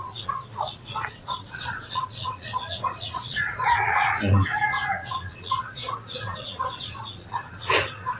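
Chickens clucking in a steady run of short calls, with a rooster crowing about three and a half seconds in. A single sharp knock near the end.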